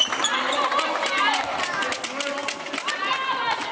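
Handball players calling and shouting to each other in a sports hall, over the knocks of the ball bouncing and of feet on the hall floor.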